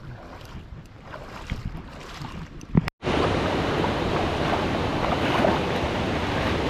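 Steady rushing of wind and waves. It comes in suddenly and much louder after a brief dropout about two and a half seconds in. Before that there is quieter outdoor noise with a few faint knocks.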